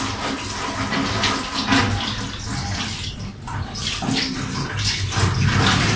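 Running water, as from a tap, splashing unevenly.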